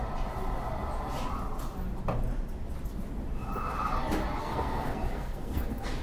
cologne, gürzenich str. drugstore
inside a german drugstore, the beep of the cash scanner, steps and the pneumatic doors
soundmap nrw - social ambiences and topographic field recordings